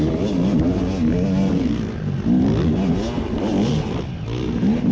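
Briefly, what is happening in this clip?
Dirt bike engine being ridden off-road, the revs rising and falling constantly as the throttle is worked over bumpy ground.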